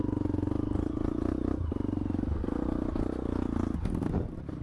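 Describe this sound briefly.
Trail motorcycle engine running at steady, fairly low revs while riding, with a few brief clattering knocks over the ground.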